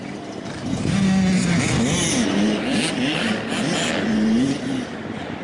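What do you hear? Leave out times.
Dirt bike engine revving up and down as it is ridden around a motocross track.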